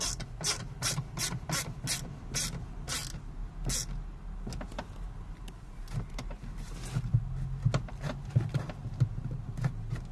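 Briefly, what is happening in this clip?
Clicks and knocks of hand work on a Renault Clio 1 door trim panel being refitted.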